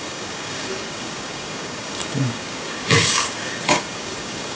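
Metal ladle knocking against a stainless steel pot: one sharp clank about three seconds in, then a lighter knock just under a second later.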